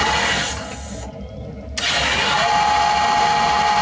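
Metal lathe running, then winding down and stopping about a second in. It starts up again sharply at about two seconds and runs with a steady whine. On this imperial lathe the half nuts cannot be disengaged while cutting a metric thread, so the spindle is stopped and restarted, in reverse, to run the threading tool back.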